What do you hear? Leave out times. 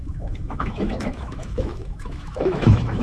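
Water trickling and slapping against the hull of a small boat at rest on the sea.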